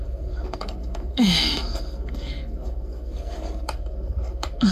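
Soft rustling and light clicking of yarn strings being handled and pulled tight into a knot around the middle of a yarn pom-pom bundle. Two short breathy voice sounds with a falling pitch come about a second in and near the end.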